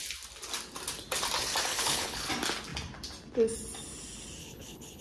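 Loose metal furniture hardware, hinges and small fittings, clicking and clinking against each other and a stone countertop as it is sorted, with plastic parts bags crinkling; one short, sharper sound about two-thirds of the way through, then quieter handling.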